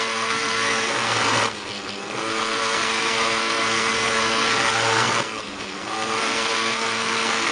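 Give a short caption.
Bench-mounted chainsaw chain grinder's electric motor running while grinding the depth gauges (rakers).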